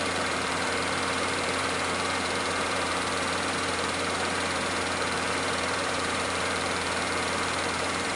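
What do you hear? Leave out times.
An 8mm film projector running steadily, its motor and fan giving an even hum and whir.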